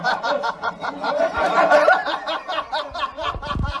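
People laughing hard, a rapid run of breathy, chopped laughs. A low thump about three and a half seconds in.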